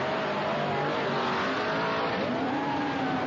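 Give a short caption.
Drift cars running hard at high revs, the engine note rising and falling continuously, with some tyre squeal.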